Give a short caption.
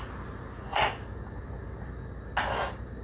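Kitchen knife slicing a red onion on a wooden chopping board: about six sharp knife strikes on the board at uneven spacing, the last two closer together.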